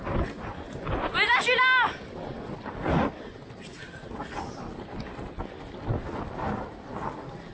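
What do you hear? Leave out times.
A pony galloping over turf, heard from the rider's camera with wind on the microphone.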